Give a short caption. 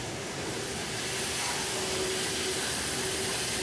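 Peppercorn A1 Pacific steam locomotive 60163 Tornado passing with its train of coaches: a steady rumble of wheels on the rails.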